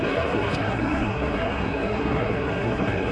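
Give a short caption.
Wedico radio-controlled model CAT 345D excavator running as it digs into the dirt: its hydraulics give a steady whine over a steady rushing noise.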